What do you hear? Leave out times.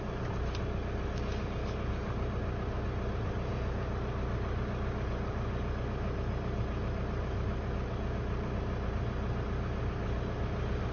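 Car engine running steadily, heard from inside the cabin as a low, even hum.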